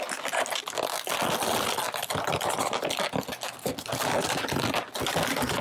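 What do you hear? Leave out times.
Inflated latex 260 twisting balloons rubbing and scraping against one another as they are twisted and a balloon tail is pulled through the bubbles. The sound is a dense, scratchy rubbing with many small crackles.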